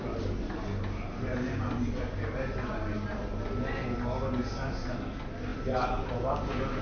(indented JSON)
{
  "title": "Eufrazijeva ulica, Poreč, Croatia - quiet street shop",
  "date": "2013-07-20 12:12:00",
  "description": "sounds of old clock and wooden furniture, making streets hum softer",
  "latitude": "45.23",
  "longitude": "13.59",
  "altitude": "3",
  "timezone": "Europe/Zagreb"
}